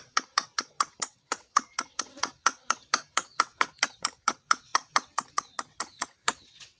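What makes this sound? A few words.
parakeet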